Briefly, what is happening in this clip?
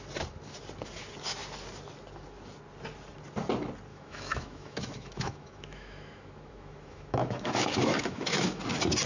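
Cardboard packaging being handled by hand: box flaps, a paper instruction leaflet and an inner box are shifted and lifted out. It comes as irregular rustles and knocks.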